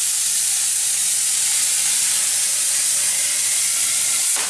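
Hypertherm Powermax45 plasma cutter hissing steadily as its arc cuts through a car's sheet-metal quarter panel. The hiss dips briefly near the end, where the torch reaches plastic body filler that breaks the arc.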